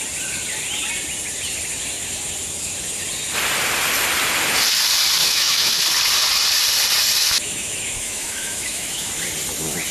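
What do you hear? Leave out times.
Chicken sizzling as it fries in a black iron kadai.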